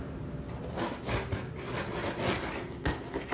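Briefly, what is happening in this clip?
Cardboard shipping box being opened by hand: a continuous run of scraping and rustling of cardboard and packing, broken by many small knocks and clicks.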